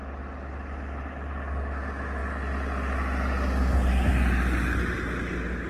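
A car driving past on the street, its engine and tyre noise building to a peak about four seconds in and then fading away.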